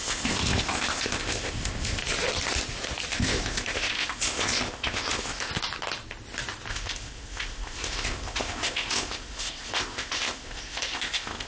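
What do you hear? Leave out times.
Black plastic bag being crinkled and rustled close to the microphone: a dense, irregular run of sharp crackles.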